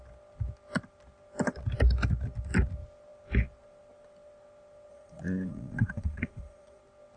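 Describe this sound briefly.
Computer keyboard typing and mouse clicks in several short bursts, over a steady electrical hum.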